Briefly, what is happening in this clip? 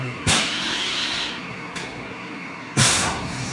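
CNC mill changing tools.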